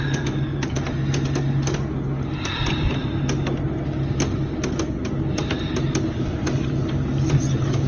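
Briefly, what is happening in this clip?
The volcano tour's open cable lift moving along the shaft: its motor or winch hums steadily under fast, irregular clicking and rattling.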